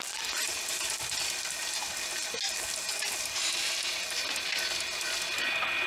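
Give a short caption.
Small road roller moving slowly along a path, with a scatter of sharp clanks.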